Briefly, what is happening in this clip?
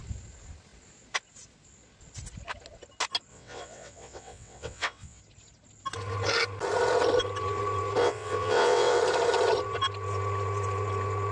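Electric drill press running and boring holes through a steel flat bar, its motor giving a steady hum in two stretches.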